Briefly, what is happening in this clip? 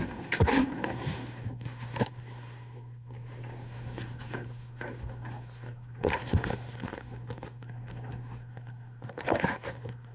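Clicks and clatter of a VHS cassette being loaded into a VCR.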